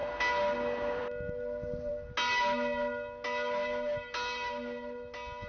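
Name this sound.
church bell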